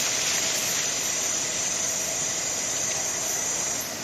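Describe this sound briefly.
Night insects, crickets among them, trilling steadily.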